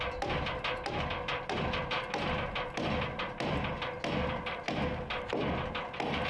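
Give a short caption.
Cordless power tool working into timber.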